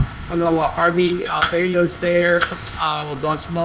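Speech only: a man talking, with a single faint click about one and a half seconds in.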